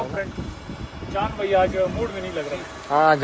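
Men's voices talking in short bursts, with no other sound standing out.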